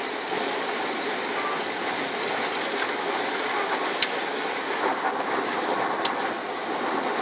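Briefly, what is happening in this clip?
Steady road and wind noise inside a car driving at highway speed in strong wind, with a few sharp ticks against the car.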